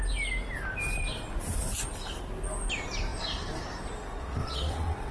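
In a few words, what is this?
bird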